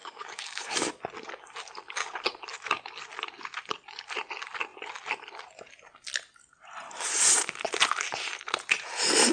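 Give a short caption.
Close-miked wet chewing and mouth sounds of seafood meat in a thick sauce: a steady run of small sticky clicks and smacks.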